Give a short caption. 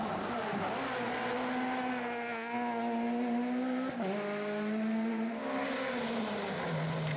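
Rally car engine under hard driving, its pitch climbing and dropping back again and again as it accelerates, brakes and changes gear.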